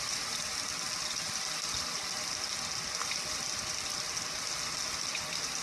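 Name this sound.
water splashing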